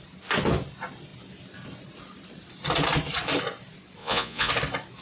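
Typing on a Commodore VIC-20's mechanical keyboard: clicking keystrokes in short runs, a couple of loud ones about half a second in, then several quick runs from about three seconds in.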